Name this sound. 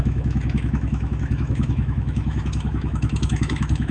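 boat engine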